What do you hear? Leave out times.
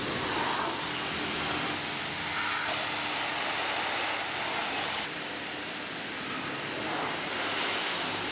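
High-pressure washer spraying water over a car's body, a steady hiss of spray.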